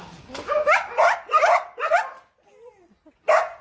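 Shelter dogs barking behind kennel fences: a quick run of short, sharp barks, a pause of about a second, then two more barks near the end.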